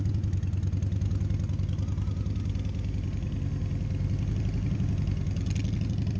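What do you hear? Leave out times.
Motorcycle engine idling steadily.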